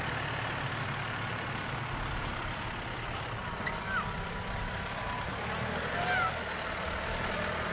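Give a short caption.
A John Deere tractor's diesel engine running steadily under load as it hauls a loaded dump trailer across the field.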